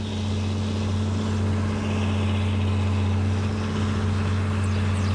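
Farm tractor's diesel engine running with a steady low drone as the tractor drives across a field.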